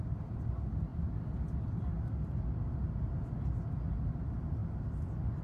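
Steady low cabin rumble inside an Airbus A350-900 on final approach with its flaps extended: engine and airflow noise heard from a window seat over the wing.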